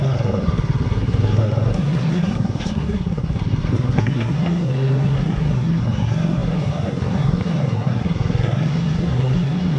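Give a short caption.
Honda Rancher 420 ATV's engine running under load while climbing a steep trail.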